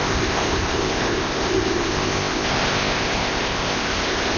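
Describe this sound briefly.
Steady rush of the Watagataki waterfall, a dense, even roar of falling water.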